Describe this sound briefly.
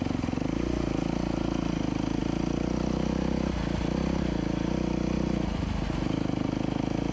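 Dirt bike engine running under way at steady revs. The note briefly drops and picks up again about a dozen times as the throttle is rolled off and on.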